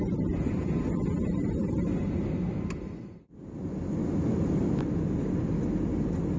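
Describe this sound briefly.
Steady engine and airflow noise of a jet airliner, heard inside the cabin from a window seat over the wing.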